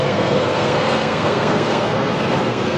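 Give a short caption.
Several dirt-track race cars' engines running together around the oval, with cars passing close by now and then.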